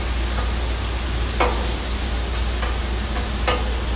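Vegetables and meat sizzling on a Blackstone flat-top griddle while a metal spatula scrapes and clinks on the steel cooking surface as zucchini slices are moved around. Two sharper spatula clinks stand out, about one and a half seconds in and again near the end, over a steady low hum.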